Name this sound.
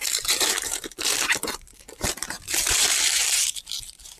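card pack wrapper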